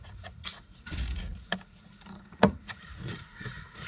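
Hands seating the MAF sensor housing against the rubber coupler of an aftermarket cold air intake: scattered plastic clicks and knocks, with a short low rumble a little after a second in and one sharp click about two and a half seconds in.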